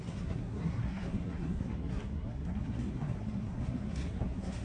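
Sydney suburban electric train running along the track: a steady low rumble with faint scattered clicks.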